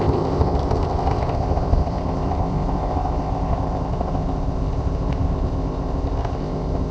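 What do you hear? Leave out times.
Light helicopter's engine and rotors running steadily, heard from inside the cabin as a constant drone with a low hum.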